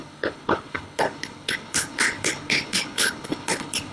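Do-In self-massage tapping: a hand striking along the arm in a steady run of sharp slaps, about four a second, after a short pause at the start.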